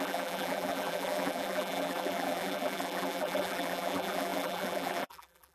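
Motor-driven grain mill cracking malted barley for a beer mash: a steady motor whine over the grinding rattle of grain, cutting off suddenly about five seconds in.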